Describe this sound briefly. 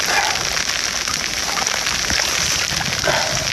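Light rain pattering on the water and on a rain jacket: a faint, steady crackle of many small drops.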